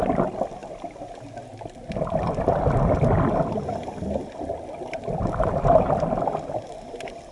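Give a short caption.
Scuba diver breathing through a regulator underwater.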